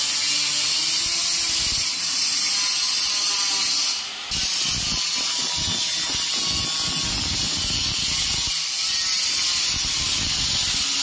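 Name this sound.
machine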